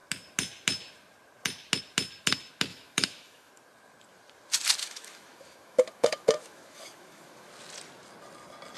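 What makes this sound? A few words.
tapping tool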